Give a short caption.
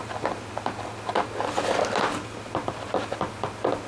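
Cardboard and packaging being handled as a taped white box is cut open with scissors.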